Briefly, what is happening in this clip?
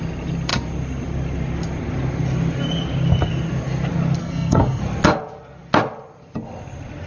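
Meat cleaver chopping raw chicken on a thick round wooden chopping block: sharp, irregular strikes, some single and some in quick pairs, over a steady low hum.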